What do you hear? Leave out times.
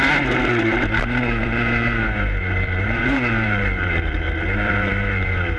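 Dirt bike engine heard close up from the handlebars, revving up and dropping again and again as the rider works the throttle and shifts around a motocross track.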